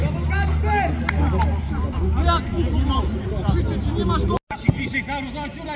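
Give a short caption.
Overlapping shouts and calls of players and spectators across an open football pitch, the voices distant and scattered.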